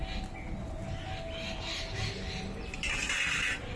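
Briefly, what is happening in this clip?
Stainless-steel bowls and utensils clinking and scraping as chopped onions are handled in a steel bowl.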